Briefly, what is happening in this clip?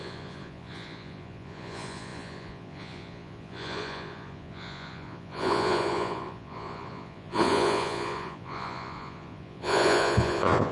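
A person breathing heavily.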